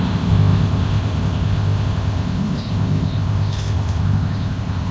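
Ice cream truck's engine running with a steady low hum. Faint high chirps come over it around the middle.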